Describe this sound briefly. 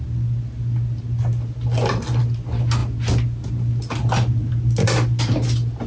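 A few hummed notes.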